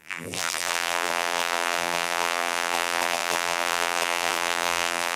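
Studio audience applauding, starting about half a second in and then holding steady.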